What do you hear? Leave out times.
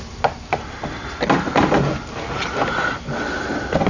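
Plastic underbody panel at the rear of a car being pushed up and clipped into place by hand: a series of irregular sharp plastic clicks and knocks.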